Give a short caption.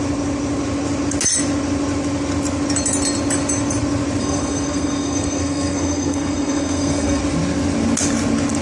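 Steel hand tools knocking and clinking on the metal gear-lever housing of a tractor gearbox.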